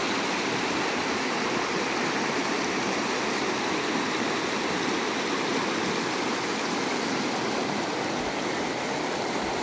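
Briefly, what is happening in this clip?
Shallow mountain stream rushing over rocks and small rapids, a steady, even rush of water.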